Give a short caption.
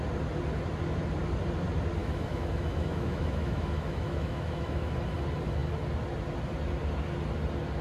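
Sydney Metro Alstom Metropolis electric train pulling slowly out of the platform on a test run: a steady low hum with a few faint steady tones over a constant hiss.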